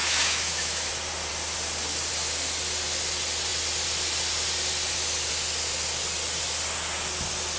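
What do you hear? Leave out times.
Compressed air from a high-power air compressor blasting down a borewell in air-lift cleaning, forcing water and mud up out of the casing: a steady hiss and gush with a low steady hum underneath.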